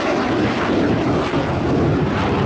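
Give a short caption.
JF-17 fighter's single RD-93 turbofan, a loud continuous jet roar whose pitch shifts slowly up and down as the jet passes and turns overhead.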